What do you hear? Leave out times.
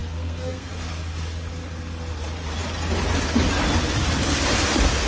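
Hyundai long-reach demolition excavator's diesel engine running steadily.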